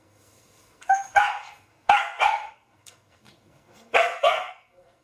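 Shiba Inu barking: six sharp barks in three quick pairs, each pair a double bark.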